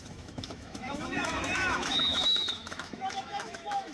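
Men's voices shouting on a kabaddi court, rising to their loudest in the middle seconds. A short, high steady tone sounds at the loudest point.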